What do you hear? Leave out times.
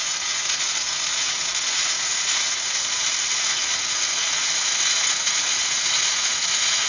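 Wire-feed welding arc burning without a break as a fillet bead is run: a continuous, even crackling hiss.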